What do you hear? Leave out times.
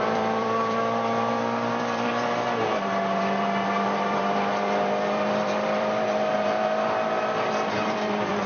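Volkswagen Golf II GTI 16V rally car's 16-valve four-cylinder engine heard from inside the cabin, held at high revs along a straight with quick gear changes.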